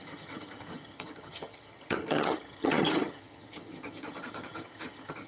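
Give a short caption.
Colored pencil scratching softly on textured watercolor paper in short strokes.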